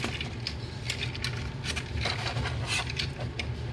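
Plastic parts of a Transformers Age of Extinction Voyager Class Galvatron figure clicking and rattling as they are folded by hand during transformation: a scatter of small sharp clicks over a faint steady low hum.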